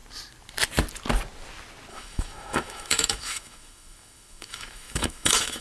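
Paper and small craft tools handled on a table: scattered short taps and rustles, with a few louder knocks close together near the end.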